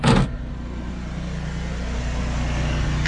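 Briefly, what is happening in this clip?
A steady, low engine drone runs throughout.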